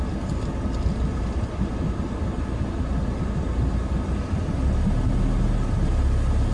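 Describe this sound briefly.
A car's low driving rumble heard from inside the cabin as it rolls onto a rough concrete-slab ramp.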